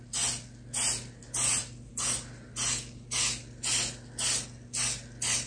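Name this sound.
spray can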